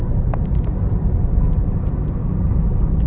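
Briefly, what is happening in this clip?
Steady low background rumble, with a faint steady hum and a few light ticks.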